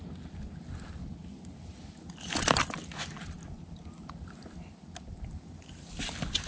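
Crunchy rustling and scraping handling noises over a low rumble, with one louder scrape about two and a half seconds in.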